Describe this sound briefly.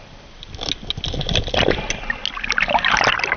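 Muffled underwater water noise.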